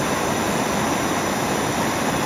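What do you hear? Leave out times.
Handheld gas plumbing torch flame hissing steadily as it heats a threaded copper fitting for soldering.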